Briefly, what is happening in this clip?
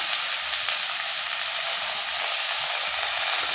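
Freshly added chopped onions and cumin seeds sizzling in hot oil in a stainless steel kadai: a steady frying hiss.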